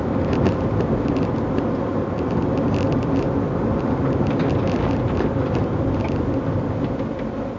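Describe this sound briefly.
Car cabin noise while driving over a rough, worn lane surface: a steady rumble of engine and tyres on the road, with frequent small knocks and rattles as the car jolts over the bumps.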